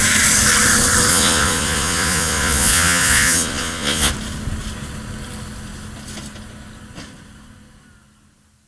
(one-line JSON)
{"title": "Field, Amners Farm, Burghfield, UK - The baling machine", "date": "2017-05-06 12:59:00", "description": "This is the sound of the baling machine, which is a massive mechanism, mounted on a trailer, attached to a tractor. It lifts up a bale of straw and then tightly wraps it in plastic; the whirring sound is of the arms stretching and wrapping plastic tightly around the bale. It is a slightly terrifying and very noisy sound, but also I imagine this device to be essential when it comes time to bale up the straw.", "latitude": "51.42", "longitude": "-1.02", "altitude": "40", "timezone": "Europe/London"}